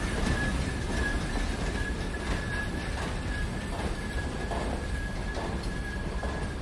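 Freight train rolling with its brakes screeching in one steady high-pitched squeal over a low rumble of the wheels, with faint clacks of wheels over rail joints under a second apart.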